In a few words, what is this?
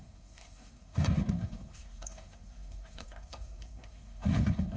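motorcycle engine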